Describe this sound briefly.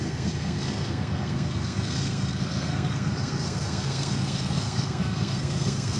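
Steady low engine drone that grows louder throughout, from a crop-duster airplane spraying the field together with a CSX freight train rolling past.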